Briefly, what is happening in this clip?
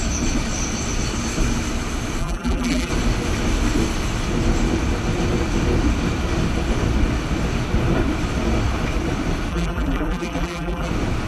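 Stadler Variobahn light-rail tram running at speed, heard from inside the car: a steady rumble of wheels and running gear under a constant electric drive whine.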